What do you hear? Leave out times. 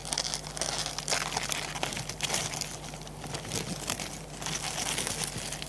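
Land hermit crabs crawling over coconut palm leaves close up: irregular rustling and crackling, in waves of louder activity, with scattered sharp clicks, over a steady low hum.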